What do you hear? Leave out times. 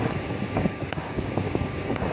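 TIG welding arc running on a thin stainless-steel pipe joint: a steady hissing buzz with a faint steady tone.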